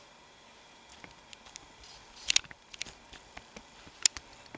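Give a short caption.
A few scattered sharp clicks and knocks over faint room hiss: handling noise from a handheld camera as it is carried and moved.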